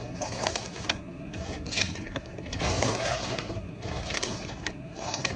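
Metal bridal kaleeras, with gold-tone domes, chains, pearl beads and butterfly charms, jingling and clicking as they are handled and turned, in irregular small clicks over a light rustle.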